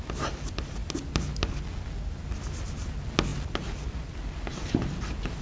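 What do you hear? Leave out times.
Chalk writing on a blackboard: a string of short taps and scratchy strokes as the chalk forms symbols, over a steady low room hum.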